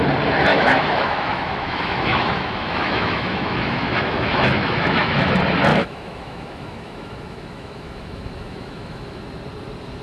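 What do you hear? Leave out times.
Twin-engine F-15 fighter jets passing at high power in loud jet noise, broken by abrupt cuts.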